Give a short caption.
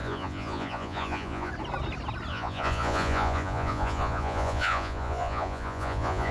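A large flock of native desi chickens clucking and calling, with roosters crowing among them.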